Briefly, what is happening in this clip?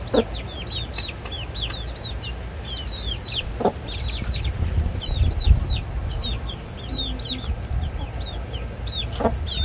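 Young chickens peeping steadily in short, high, falling chirps while they peck at a watermelon, with scattered sharp taps.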